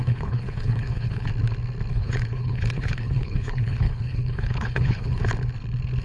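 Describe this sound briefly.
Off-road vehicle driving over a rough dirt track: a steady low engine drone with frequent knocks and rattles as it jolts over the ground.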